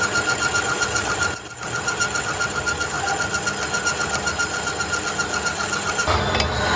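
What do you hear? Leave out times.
Metal lathe running, a hand-held cutting tool scraping inside the bore of a spinning steel sleeve, with a fast even pulsing and a steady high whine.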